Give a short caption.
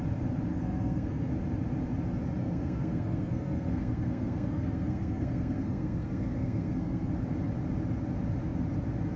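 Boeing 777-200 in cruise-flight: its turbofan engine and the rushing airflow heard inside the cabin as a deep, steady drone with a faint hum on top and no change in pitch or level.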